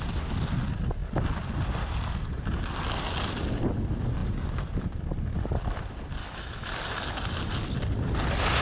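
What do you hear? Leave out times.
Steady wind rumble on an action camera's microphone as the skier runs down a groomed piste. Over it.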